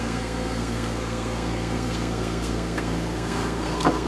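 Steady low hum of a running kitchen appliance or fan, with several steady tones. A sharp click about four seconds in, and a fainter one near the end.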